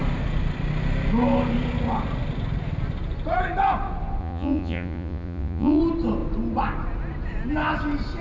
100台灣台北市中正區幸福里 - Protest Speech
Opposite side of the road, Opposition leaders, Speech shows that the Government is chaos, Binaural recordings, Sony PCM D50 + Soundman OKM II
Taipei City, Taiwan, 15 October, 11:31